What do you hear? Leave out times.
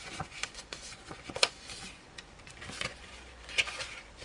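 Scored cardstock being folded back and forth by hand along its score lines, giving irregular crisp creasing clicks and crackles of the card.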